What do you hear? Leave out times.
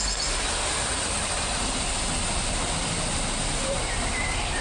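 Garden ambience.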